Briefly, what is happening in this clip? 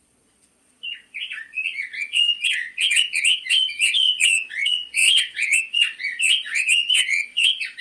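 Red-billed leiothrix (Pekin robin) singing continuously in three bouts of fast, warbling, chattering notes.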